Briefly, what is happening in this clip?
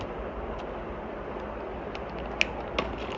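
Plastic zip-lock pouches and makeup packaging being handled.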